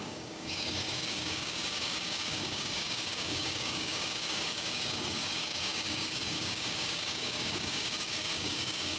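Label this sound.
air hose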